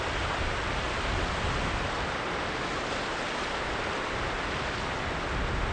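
Steady rushing noise of a fast-flowing river, with wind rumbling unevenly on the microphone.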